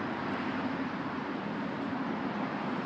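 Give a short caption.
Road traffic.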